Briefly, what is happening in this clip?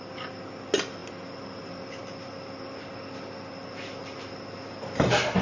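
A steady background hum with a few light clicks.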